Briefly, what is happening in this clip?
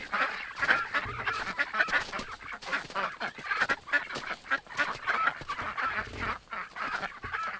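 A flock of domestic ducks quacking and chattering, many short calls overlapping without a break.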